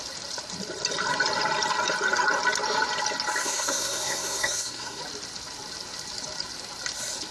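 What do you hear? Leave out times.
Water rushing and bubbling, recorded underwater.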